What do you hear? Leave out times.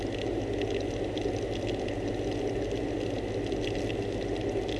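Steady mechanical hum with a thin high whine, heard underwater through the camera housing, typical of a pond pump or filter running continuously.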